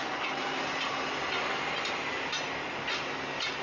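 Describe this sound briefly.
Diesel locomotive creeping slowly.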